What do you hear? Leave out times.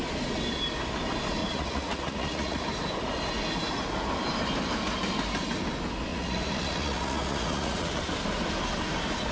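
The cars of CSX manifest freight M404 rolling past close by.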